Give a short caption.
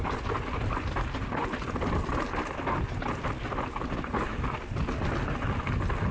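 Mountain bike descending a rocky dirt trail: tyres crunching and rattling over stones and loose dirt, with wind rumbling on the camera microphone.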